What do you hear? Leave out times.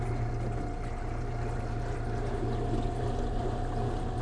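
Garmin Force Kraken 36-volt bow-mount electric trolling motor running flat out, a steady whine over water rushing along the aluminium plate hull.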